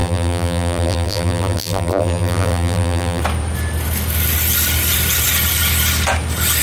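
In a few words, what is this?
RC truck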